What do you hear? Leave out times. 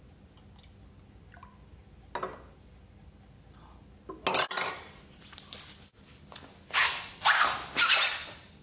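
Light drips and small clinks.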